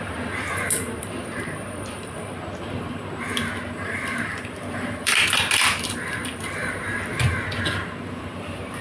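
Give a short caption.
Raw crab shells and legs snapping and clattering under the hands.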